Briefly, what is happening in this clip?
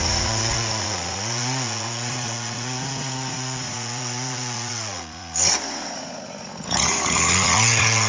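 Chainsaw cutting through a rhino's horn, its engine revving up and dropping back again and again, with short pauses between cuts.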